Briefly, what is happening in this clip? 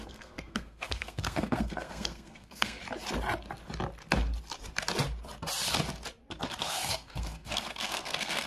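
Cardboard packaging and plastic wrap being handled: box flaps pulled open and plastic sheeting crinkling and rustling as a wrapped speaker is lifted out, with a few dull handling bumps.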